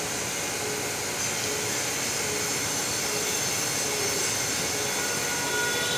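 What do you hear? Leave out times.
Crankshaft grinding machine running, its abrasive wheel grinding a crankpin journal to size under flowing coolant.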